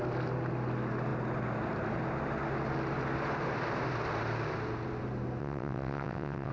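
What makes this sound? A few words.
ocean waves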